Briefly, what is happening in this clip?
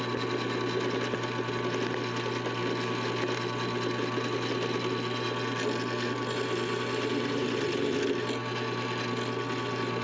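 Drill press motor running steadily while an end mill cuts into a diecast toy car's metal chassis.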